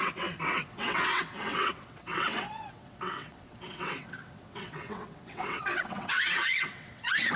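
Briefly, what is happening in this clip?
Japanese macaques calling over and over: harsh grunts and barks mixed with short squeals that rise and fall in pitch.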